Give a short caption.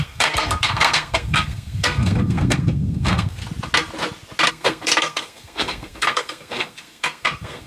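Sharp knocks and taps of hand-tool building work, coming in uneven runs.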